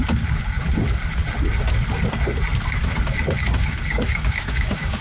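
Low steady rumble of a fishing boat at sea, with scattered faint clicks and a faint run of short, high chirps repeating through the middle.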